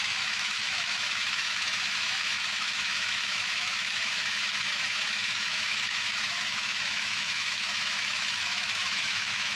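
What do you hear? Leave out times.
Petrol-engine inflator fan running steadily, blowing air into a hot-air balloon envelope during cold inflation.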